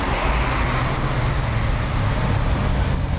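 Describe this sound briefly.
Street traffic noise as a set of fifty-year-old Ganz UV tramcars runs through a curve in the track and away.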